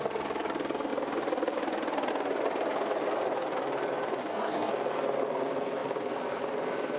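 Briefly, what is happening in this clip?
A helicopter with a load slung beneath it comes closer.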